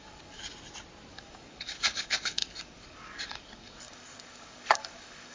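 Wooden toothpick scraping grime out of the gaps between the buttons of a Sony TV remote: short, faint scratchy strokes, with a quick run of about six scrapes in the middle and a single sharp tick about four and a half seconds in.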